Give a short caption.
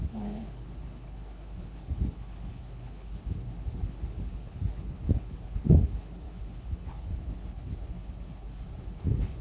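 Pencil drawing on paper resting on a table, heard as irregular soft, low rubs and taps of the strokes and the hand moving on the sheet.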